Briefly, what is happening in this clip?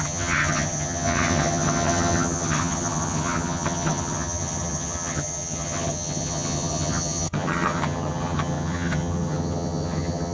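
Skateboard wheels rolling on a paved path, with a rushing rise and a run of sharp clicks from the board, under a steady high-pitched insect drone. The sound breaks off and changes abruptly several times where short clips are joined.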